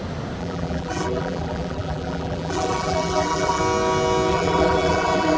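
Alco diesel locomotive's multi-chime air horn sounds a short blast about half a second in, then a long blast from about two and a half seconds in that cuts off near the end. This short-then-long pattern ends the standard grade-crossing warning. A steady low rumble runs underneath.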